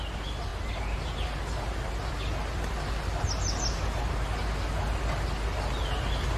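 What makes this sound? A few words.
bird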